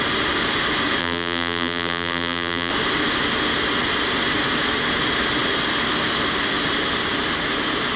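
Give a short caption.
Steady in-flight noise of an aircraft's engines and rushing air, heard from inside the cockpit during descent.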